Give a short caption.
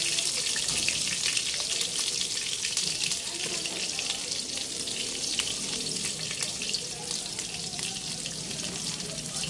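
Whole round scad (galunggong) frying in hot oil in a pan: a steady sizzle.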